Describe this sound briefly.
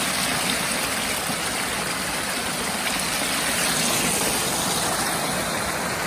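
A small creek running steadily: an even, continuous rush of flowing water.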